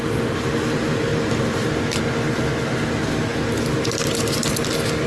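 Steady faint room hum, with a single sharp tick about two seconds in. Near the end comes a quick cluster of light crinkles and clicks from a foil trading-card pack wrapper being handled.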